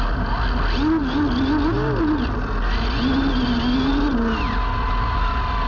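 Arrma Limitless RC car's brushless motor driving the car fast on tarmac, heard through a camera mounted on its body: loud rushing wind and road noise, with a motor whine that rises and falls with the throttle twice.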